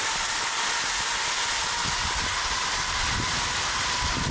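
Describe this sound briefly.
Skis gliding over snow in a steady hiss.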